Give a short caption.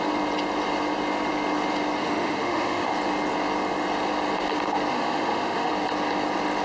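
Aquarium filter running: a steady motor hum with the wash of water from its outflow, broken by a few brief sharp clicks.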